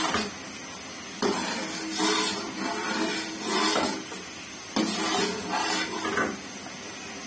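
Metal spoon stirring jaggery syrup in a metal kadai, scraping around the pan with several sharp clinks against its side. The stirring stops after about six and a half seconds.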